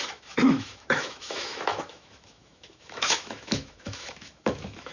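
A book's paper pages rustling and flapping as they are flipped through quickly, in several separate bursts of about half a second each.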